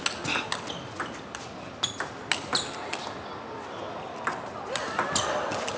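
Table tennis rally: the ball clicking off the rackets and the table in quick, irregular, faint ticks.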